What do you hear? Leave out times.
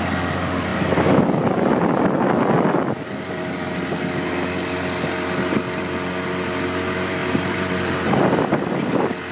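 Small outboard motor running steadily with the boat under way, a constant engine drone with several even tones.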